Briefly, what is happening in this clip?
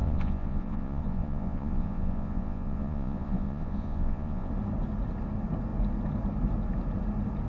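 Car driving at an even pace, heard from inside the cabin: a steady low rumble of engine and tyres on the road, with a few faint ticks.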